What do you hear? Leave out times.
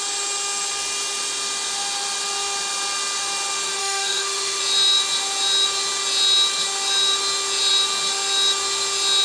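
Router spindle of a MillRight Power Route desktop CNC running at 24,000 RPM, a steady high-pitched whine, while a single-flute carbide end mill cuts a pocket in aluminum.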